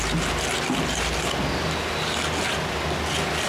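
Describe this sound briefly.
Steady background hum and hiss, with scattered short scrapes and clicks from hands and tools working on a cement stove body.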